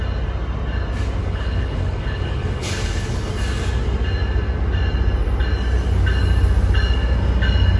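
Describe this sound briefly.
GO Transit diesel locomotive working under a plume of exhaust, a steady low engine drone.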